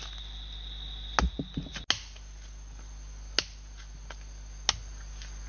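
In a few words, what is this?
clay slapping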